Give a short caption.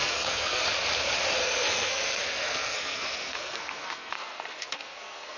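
A LEGO train running over plastic track, heard close up from on board: its wheels and motor make a steady, dense clatter.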